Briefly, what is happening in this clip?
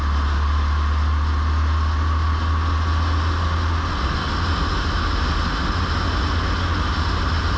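Racing go-kart's engine running continuously at speed, heard onboard, its note wavering slightly as the kart goes through the corners.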